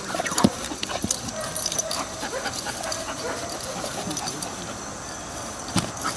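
German Shepherd puppy making small sounds while playing with a tug toy, with a few short knocks and scuffs.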